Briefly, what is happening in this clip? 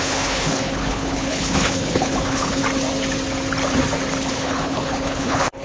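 Water trickling and splashing in tubs of catfish being sorted through plastic mesh sorting baskets, over a steady motor hum.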